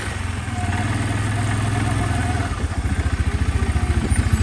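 ATV engine running at idle: a steady low hum that turns into a regular pulsing beat about halfway through.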